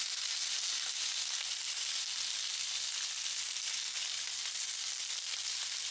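Plant-based bacon rashers sizzling in a frying pan in a little coconut oil: a steady frying hiss with many small scattered pops.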